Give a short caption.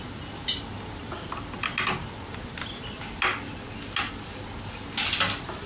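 Small irregular clicks and taps of a screwdriver and wire ends being worked into the screw terminals of a garage door opener's plastic controller board.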